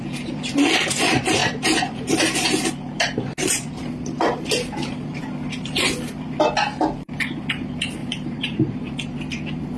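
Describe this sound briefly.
Eating at a table: chopsticks clicking and scraping on ceramic bowls and plates, with noodles slurped, in irregular short bursts over a steady low hum.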